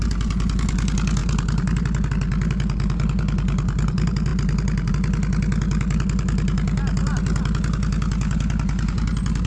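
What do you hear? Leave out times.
A Can-Am Renegade ATV's V-twin engine running at low revs as the quad crawls at walking pace. It is steady.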